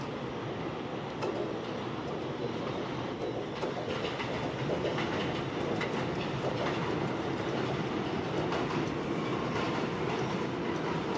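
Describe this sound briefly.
R179 subway train pulling into an elevated station: a steady rumble with wheels clicking over the rail joints.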